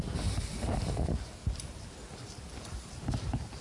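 Handling noise from gloved hands working on an SU carburettor: rustling of rubber gloves and scattered small clicks and knocks of metal parts, with a few sharper knocks near the end.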